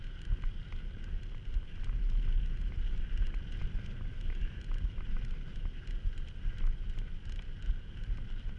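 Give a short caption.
A mountain bike in motion, with wind buffeting the camera's microphone as a steady rumble, a steady high whir, and frequent small clicks and rattles.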